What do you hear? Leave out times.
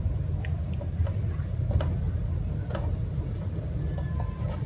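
Tomato and egg sauce bubbling in a frying pan.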